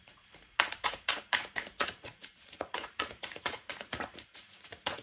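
A deck of cards being shuffled by hand: a quick, uneven run of soft card clicks starting about half a second in.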